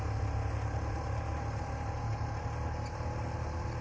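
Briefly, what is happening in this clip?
Auto rickshaw engine running steadily.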